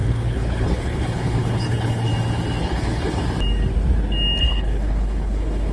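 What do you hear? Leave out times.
Grand Central Class 221 Voyager diesel multiple unit pulling into the platform and coming to a stand, its underfloor diesel engines running with a steady low drone.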